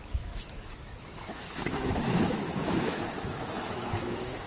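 Water splashing and churning as a young Asian elephant slides into a shallow stream and wallows, growing louder about one and a half seconds in.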